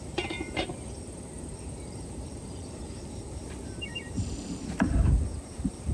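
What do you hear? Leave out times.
Outdoor ambience with small birds chirping now and then over a steady low background, and a few sharp knocks and clicks from kitchen work at the table.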